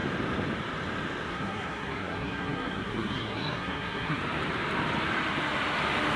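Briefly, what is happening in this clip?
Steady road and wind noise from a moving bicycle.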